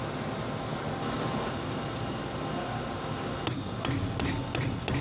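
Hammer or mallet tapping a bearing home into the magnetic particle brake's stator: five sharp taps about three a second, starting a little past halfway through, over steady background noise.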